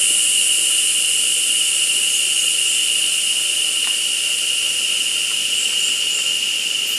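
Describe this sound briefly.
Rainforest insect chorus.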